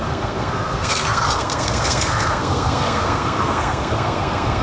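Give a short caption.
Surf breaking on a cobble beach, a steady low rumble with wind on the microphone, slowly growing louder.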